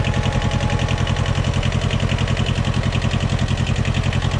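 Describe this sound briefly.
Zen-Noh ZB6000 compact tractor's engine running steadily at a constant speed.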